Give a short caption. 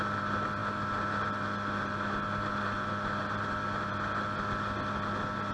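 A 20 hp Mercury four-stroke outboard motor running steadily with the boat under way, an even drone that holds the same pitch and level throughout.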